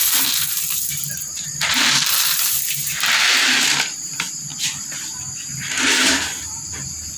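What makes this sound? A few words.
cat food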